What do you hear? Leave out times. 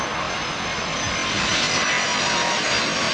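Air Transat Airbus A330's twin jet engines on final approach with the landing gear down, passing low overhead: a steady rushing roar with a high engine whine that drifts slightly lower in pitch as it goes by.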